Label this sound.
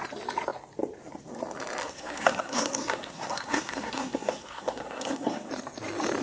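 dog chewing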